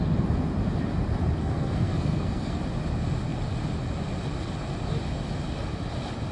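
Steady low rumble of a small passenger ferry's engine as it passes close by, slowly fading, with wind buffeting the microphone.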